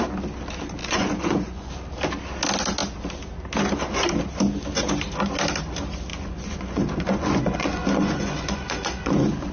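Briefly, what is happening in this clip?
Scissors cutting through the stiff plastic of a 20-litre water bottle: irregular crackles and sharp snaps of the plastic, a few louder ones scattered through.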